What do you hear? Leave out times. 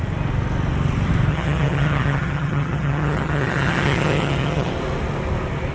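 Street traffic heard while riding along a city road: a steady low hum of engines and tyres.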